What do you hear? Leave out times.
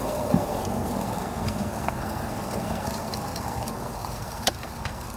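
Liquid pouring from a can onto hot grilled chicken halves packed in an ice chest: a steady hissing splash as it hits the hot meat, with a couple of light clicks.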